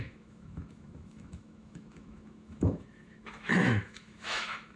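Small sharp clicks of a hex driver and metal parts as set screws are driven into the skid tubes, with a louder short breathy rush about three-quarters through and a softer one just after.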